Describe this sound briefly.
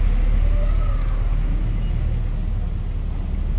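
Steady low rumble of road traffic.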